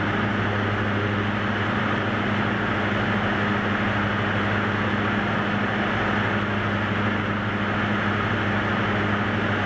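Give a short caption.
Single-engine light aircraft's engine and propeller running steadily in flight, heard from inside the cockpit as an even drone with a constant low hum.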